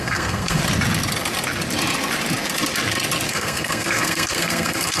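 Bicycle being ridden on pavement: a steady light rolling noise from the tyres and drivetrain, with a few sharp clicks or rattles from the bike about a second in and again near the end.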